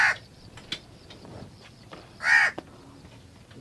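A crow cawing twice: one harsh caw at the start and another about two and a half seconds later.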